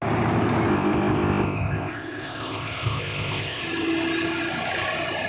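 Diesel engines of a backhoe loader and a Swaraj tractor running close by: a steady engine drone, louder for the first couple of seconds, with a higher tone coming and going over it.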